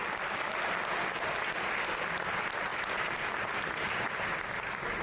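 Audience applauding, a steady dense patter of many hands clapping that thins out near the end.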